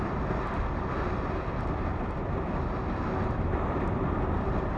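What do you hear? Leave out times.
Motorcycle riding along at road speed, its engine running under steady wind rush on a helmet-mounted camera.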